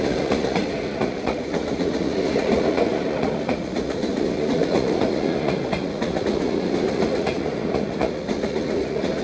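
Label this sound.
electric train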